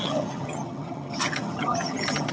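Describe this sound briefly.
A person chewing a mouthful of crisp-crusted salmon quesadilla, with scattered faint mouth clicks over a low steady hum.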